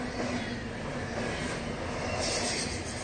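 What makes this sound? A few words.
freight train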